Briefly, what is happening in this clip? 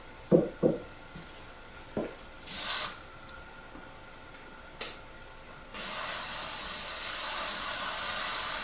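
Airbrush spraying paint through a homemade spatter cap (a screen over a cut caulking-tube tip), an airy hiss of compressed air. It comes first as two short bursts.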